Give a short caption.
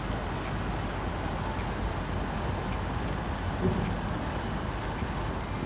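Mussels cooking in garlic butter in a hot pan.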